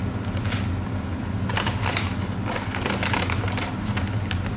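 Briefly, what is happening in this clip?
Paper rustling and crinkling in irregular bursts as a Whataburger paper bag and its paper wrappers and fry carton are handled, over a steady low hum.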